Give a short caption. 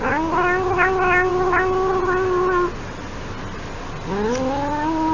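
A cat gives two long, drawn-out meows.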